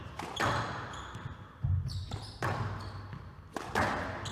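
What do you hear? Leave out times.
Squash rally: the ball is struck by rackets and smacks off the court walls again and again, each hit a sharp crack with a short echo in the hall.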